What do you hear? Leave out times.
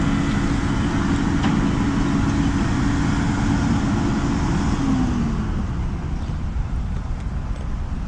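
A vehicle running steadily past.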